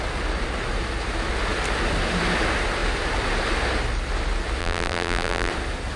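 Steady hiss of tyres on a rain-soaked road and rain on a moving car, over a low road rumble, the hiss swelling twice.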